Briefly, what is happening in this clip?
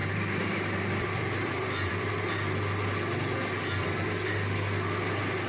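Electric stirrer motors of steam-heated khoya (mawa) kettles running steadily with a constant hum.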